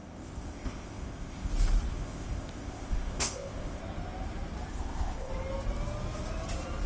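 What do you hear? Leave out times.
Cabin of an Alexander Dennis Enviro200EV electric bus.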